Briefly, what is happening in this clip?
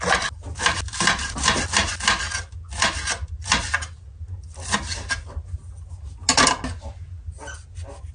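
Kitchen knife chopping green onions on a cutting board.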